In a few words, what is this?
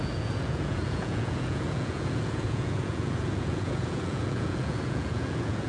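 traffic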